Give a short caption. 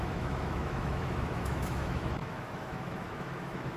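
Steady machinery noise of a ship's refrigeration machine room: a low hum under an even hiss.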